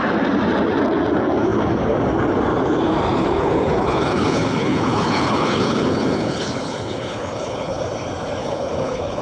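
Saab JAS 39C Gripen fighter's single Volvo RM12 afterburning turbofan heard during a display pass: a continuous loud rushing jet noise, with a faint high whine over it around the middle. The noise eases somewhat in the second half and builds again near the end.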